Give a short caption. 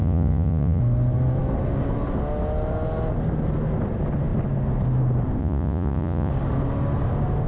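Supercharged 2005 Lotus Elise's four-cylinder engine heard from inside the cockpit while lapping a track.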